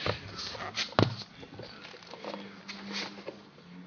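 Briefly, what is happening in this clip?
Handling noise of a rubber diving-fin foot pocket being gripped and bent: rubbing and rustling.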